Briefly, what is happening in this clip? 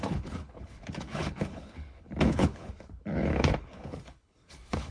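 BMW E46 M3 rear bench seat cushion being pulled up against its plastic retaining clips.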